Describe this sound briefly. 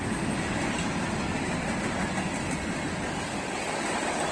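Slow freight train rolling past, its steel wheels clattering over the rail joints.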